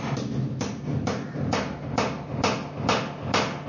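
Hammer tapping a screw home through the lower hole of a steel aldrop (door latch) keeper, after the hole was drilled short so the last half inch is driven in. A steady run of light metallic strikes, about three a second, each with a brief ring.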